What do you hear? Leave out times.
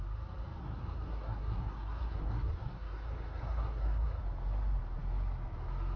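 Jeep Wrangler TJ driving along a rough dirt track: engine running with a steady low rumble from the tyres and chassis.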